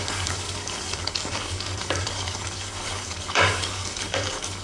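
Curry chicken stew simmering and bubbling in a pan while a spoon stirs it, with a few sharp knocks against the pan, the loudest about three and a half seconds in.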